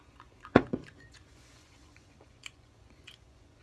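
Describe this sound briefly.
A man sipping beer from a glass and swallowing: faint wet mouth sounds and small clicks.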